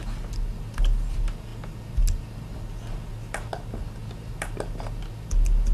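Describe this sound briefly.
Scattered clicks of a computer keyboard and mouse, irregular and spaced out, with several dull low thumps among them, over a steady low hum.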